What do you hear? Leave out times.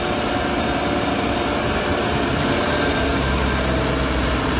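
A 2003 JCB 3CX backhoe loader's four-cylinder diesel engine runs steadily while the backhoe arm and stabilisers are worked hydraulically.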